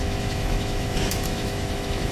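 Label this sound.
room tone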